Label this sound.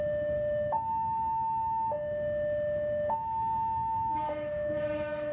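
level-crossing alarm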